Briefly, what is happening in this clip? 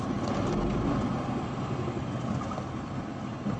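Steady engine and road noise heard from inside a moving car driving close behind a bus in traffic.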